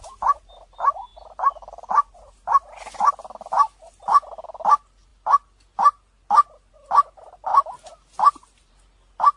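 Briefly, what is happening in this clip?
White-breasted waterhen calling.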